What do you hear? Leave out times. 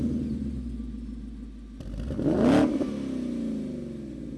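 A 2015–2017 Ford Mustang GT's 5.0-litre V8 on its stock exhaust, revving and pulling away with the pitch rising and falling. After a short break.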